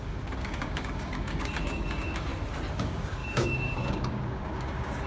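Elevator at a landing with its door open: a steady low hum and light clicks, and a short high beep that sounds three times.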